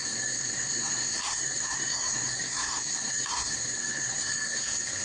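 Small kitchen knife cutting the core out of a sweet pepper: a few short, crisp cuts, the clearest about one and a half seconds in and again about two seconds later. Under them runs a faint, steady high-pitched whine.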